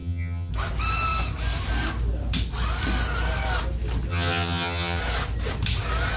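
Powered walking exoskeleton's leg motors whining in repeated 'wah' strokes as the legs step forward one after the other, each whine rising and then falling in pitch, about every one and a half seconds. Sharp taps fall between the strokes.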